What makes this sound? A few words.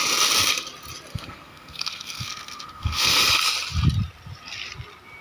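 footsteps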